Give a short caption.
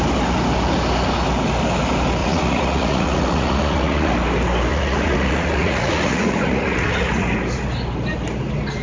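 Idling engines of parked emergency vehicles, among them a fire truck beside the camera.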